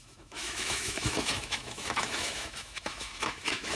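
Stiff rolled paper poster being unrolled and handled, the paper rustling with several sharp crackles after a brief quiet moment.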